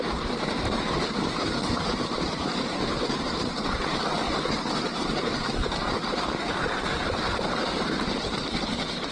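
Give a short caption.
Scott E-Genius electric mountain bike with plus-size tyres riding over wet snow and slush.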